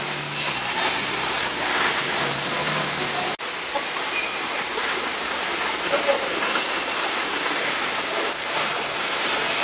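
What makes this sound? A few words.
car engine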